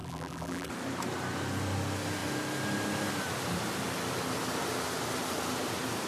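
Small Mercury outboard motor running under throttle, driving a jon boat up to speed, with water rushing past the hull.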